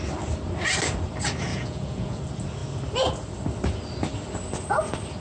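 Young children's short, high-pitched excited squeals and "oh" exclamations, a few seconds apart.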